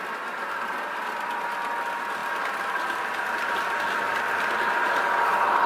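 Simulated KiHa 261 diesel railcar engine sound played by an ESU LokSound 5 decoder through an HO model train's small speaker, running steadily as the model drives past and growing louder as it comes closer.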